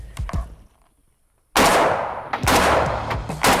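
Three rifle shots fired in quick succession, about a second apart, from a Browning BAR MK3 gas-operated semi-automatic rifle in .308 Winchester. Each shot is a sharp report with a short echoing tail.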